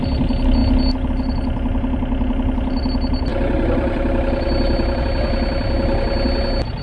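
Steady idle of a diesel engine from nearby machinery, with a faint thin high whine on and off. The hum shifts in tone about three and a half seconds in.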